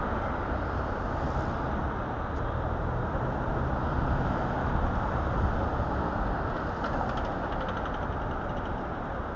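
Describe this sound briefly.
City street traffic at an intersection.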